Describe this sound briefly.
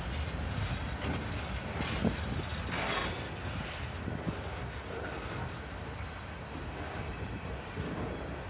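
Freight cars of a CN freight train rolling past.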